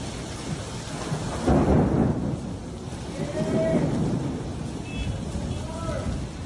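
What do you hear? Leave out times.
Heavy rainstorm: a downpour pouring steadily onto the road and cars.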